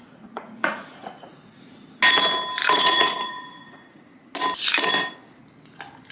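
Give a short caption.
Ice cubes dropped into a tall glass tumbler in two loud clattering lots, the glass ringing.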